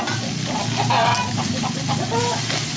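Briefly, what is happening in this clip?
Metal spatula stirring and scraping chicken gizzards and basil around a sizzling wok.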